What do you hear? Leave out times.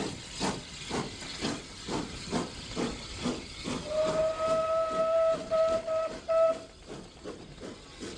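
Saddle-tank steam locomotive hissing steam.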